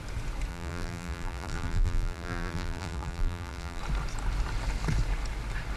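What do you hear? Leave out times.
Haibike Sduro FullFat Six fat-tyre e-mountain bike riding fast down a dirt singletrack: a steady low rumble of tyres over the ground and air rushing past the camera.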